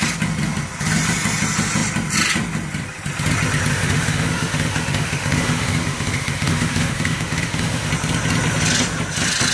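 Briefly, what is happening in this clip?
Yamaha XS650 air-cooled parallel-twin engine running steadily, mostly at idle, on its aftermarket carburettors.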